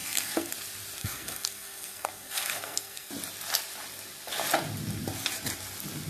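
Food sizzling as it fries in a pan, with a spatula stirring and scraping against the pan in irregular strokes.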